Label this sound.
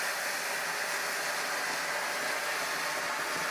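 frying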